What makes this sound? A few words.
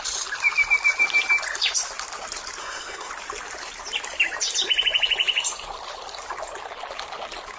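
bird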